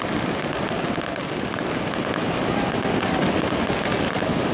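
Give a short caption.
Fireworks display: aerial shells bursting, with dense, irregular crackling pops all through and a steady low rumble underneath.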